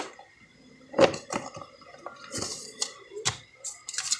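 Small plastic packaging bags and a paper card being handled on a tabletop: scattered soft clicks and rustles, growing denser near the end.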